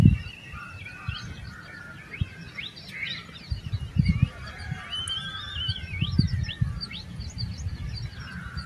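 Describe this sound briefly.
Wind buffeting the microphone in repeated gusts, with several birds chirping and calling.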